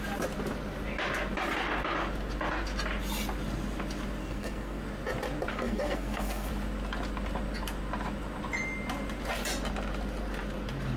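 Scattered clicks and knocks of an Amiga 500 Plus's plastic case and internal parts being handled as the computer is turned over and opened, with a cluster of knocks about one and a half seconds in.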